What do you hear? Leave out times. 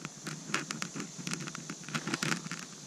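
Irregular clicks, taps and scrapes as hands work a fishing rod and spinning reel close to a chest-mounted camera, over a steady high-pitched hiss.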